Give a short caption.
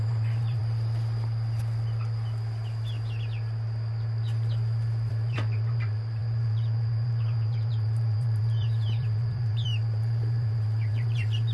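Seven-week-old chicks peeping.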